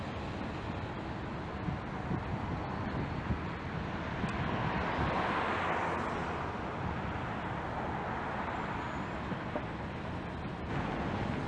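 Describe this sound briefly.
Transit buses and street traffic running.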